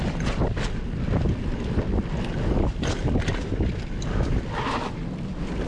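Wind buffeting the camera microphone on a mountain bike descent, with repeated rattles and knocks from the bike over rough trail.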